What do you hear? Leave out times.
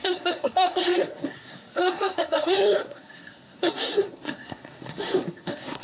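Girls laughing uncontrollably in rapid fits, with catches of breath between them.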